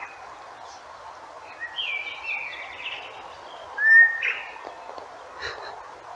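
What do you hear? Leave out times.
Eurasian blackbird singing: about seven short, fluty warbled phrases, several ending in a higher, squeaky twitter.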